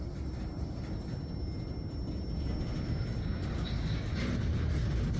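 Freight cars of a slow-moving train rolling past: a steady low rumble of wheels on rail that grows louder about four seconds in, with some higher-pitched scraping near the end.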